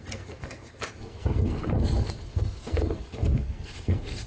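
Gloved hands fitting a rubber intake hose with a mesh air-filter cover onto a small engine's carburetor. A few light metal clicks come first, then, from about one and a half seconds in, a run of irregular low rubbing thumps as the hose is handled and pushed on.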